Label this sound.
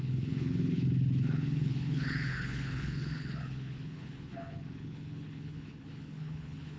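MIG welder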